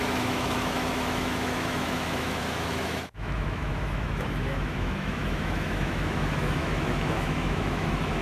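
Toyota Yaris engine running at idle after its throttle body has been cleaned. About two and a half seconds in it cuts off abruptly and comes back as a duller, deeper running sound.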